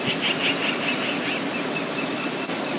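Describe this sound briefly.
Outdoor riverside ambience: a steady low rush under short, high bird chirps that come irregularly throughout, with a faint rapid trill now and then.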